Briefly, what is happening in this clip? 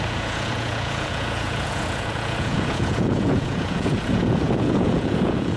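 Twin pusher-turboprop business plane passing on the runway.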